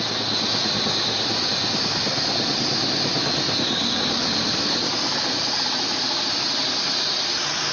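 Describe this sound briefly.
Vertical milling machine's end mill cutting a metal block: a steady machining noise with a hiss.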